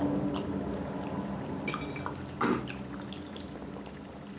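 Eating at the table: wet chewing sounds and metal forks lightly clinking on ceramic plates, with one sharper clink about two and a half seconds in, over a faint low steady hum.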